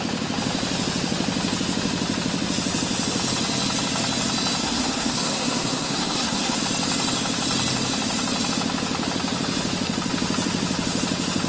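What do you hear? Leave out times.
Sawmill band saw running steadily and cutting through a log of waru (sea hibiscus) wood: a loud mechanical noise with a fast pulse underneath, brightening into a harsher hiss a few times.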